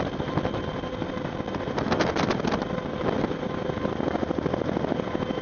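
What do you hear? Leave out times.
CH-46 Phrog tandem-rotor helicopter heard from aboard, running steadily with a high turbine whine over the rotor noise.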